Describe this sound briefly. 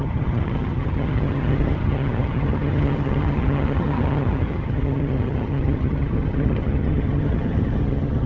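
Mountain bike ride: steady rushing wind and rolling noise on the microphone, with a faint steady hum running through it.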